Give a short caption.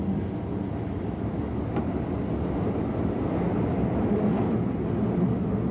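Toei 5500-series subway train running through a tunnel with a steady low rumble.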